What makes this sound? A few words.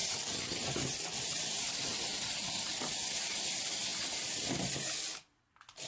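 toy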